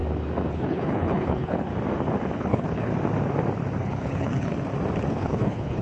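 Wind rushing over a phone microphone on a moving vehicle, mixed with steady road noise.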